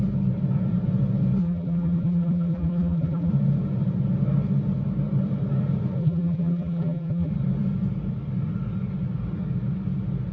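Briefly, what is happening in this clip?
Keio Line electric train running through a subway tunnel, heard from inside the front car.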